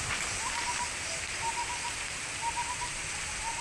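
Outdoor ambience: a steady noisy hiss with low rumbling on the microphone, and a bird's short notes repeating several times in the background.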